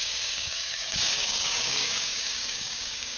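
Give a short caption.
Whole bata fish sizzling as they fry in hot oil in an iron kadai: a steady, loud frying hiss that changes in strength a few times.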